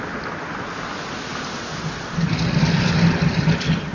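Gale wind and rushing seas around a small sailboat heeling through big waves, with wind buffeting the microphone. About two seconds in, a louder gust and surge of water builds for a second and a half, then eases near the end.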